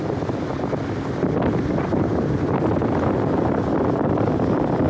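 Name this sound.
wind noise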